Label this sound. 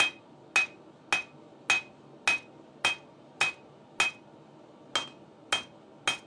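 anvil hammering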